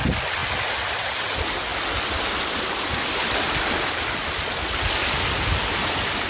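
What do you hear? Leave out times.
Steady wash of choppy, wind-driven lake water lapping at the shore, with splashing as a person wades through the shallows.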